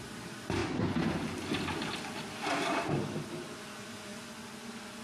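Heavy earthmoving machinery running steadily, with a sudden loud bang under a second in, a second or so of clattering knocks after it, and a short rush of noise about two seconds later.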